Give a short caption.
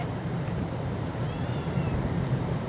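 A kitten meowing.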